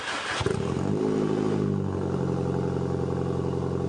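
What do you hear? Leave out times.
Cold start of an Audi S3 8L's 1.8-litre turbocharged four-cylinder through a catless 76 mm exhaust with a single Simons muffler.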